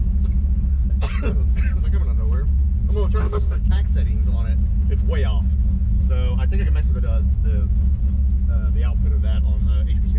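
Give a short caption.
Cammed 5.3 L LS V8 with a BTR Stage 4 truck cam, heard from inside the cab while driving.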